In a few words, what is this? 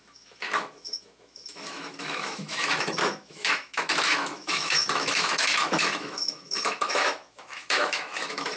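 cat paws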